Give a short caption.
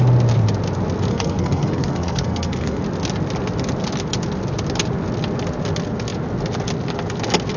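Hail and heavy rain hitting the roof and windshield of a moving car: a steady wash of rain with many sharp hailstone clicks throughout.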